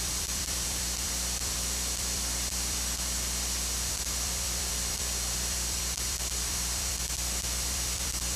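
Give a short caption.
Steady hiss and low hum from the recording itself.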